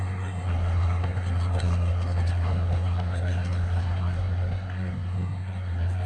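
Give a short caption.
Diesel engines of a dump truck and a small Komatsu D20P bulldozer running steadily with a strong low hum, as the truck tips its load of soil and rock.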